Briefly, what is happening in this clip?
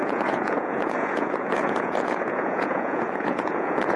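A fireworks display going off continuously: a steady din of bursts with many sharp cracks and pops throughout.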